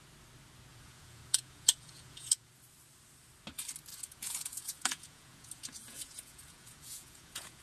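A small plastic packet crinkling as it is handled, in two spells of crisp crackling, preceded by three sharp clicks.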